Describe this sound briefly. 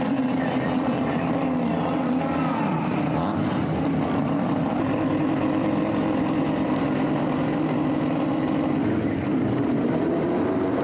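Drag race car engines, a four-cylinder Mitsubishi 4G63 among them, running hard at the starting line.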